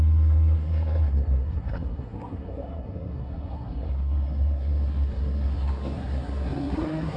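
Outdoor rumble of a car on a nearby street, with its engine note rising near the end as it accelerates.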